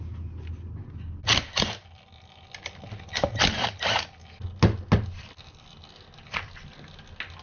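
Cordless drill-driver spinning in short bursts as it backs out the bolts of a pit bike engine's oil filter cover, with sharp clicks and knocks of metal parts being handled; the busiest stretch comes about three and a half to four seconds in.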